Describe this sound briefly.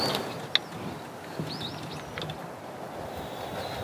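Small birds chirping now and then over a steady outdoor hiss, with scattered light clicks and clinks from a fork and a metal hot sandwich maker being handled.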